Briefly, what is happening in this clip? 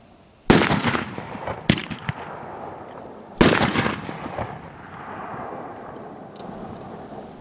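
A 500-gram, 12-shot firework cake firing its brocade crown shells.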